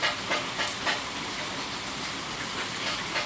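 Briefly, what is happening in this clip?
Steady rain hiss.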